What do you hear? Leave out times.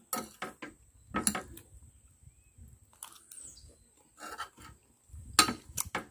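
Eating sounds: a metal spoon clinking and scraping on a china plate between mouthfuls, with chewing. There are several short sharp clicks.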